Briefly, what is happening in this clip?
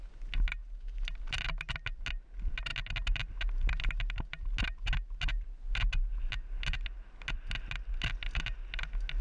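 Downhill mountain bike riding fast down a dirt trail: a dense, constant rattle and clatter of the bike over bumps and tyres crunching on dirt and gravel, over a low wind rumble on the microphone.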